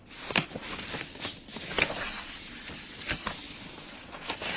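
Paper sheets of a stapled exam booklet being handled: soft rustling with a few light clicks and taps.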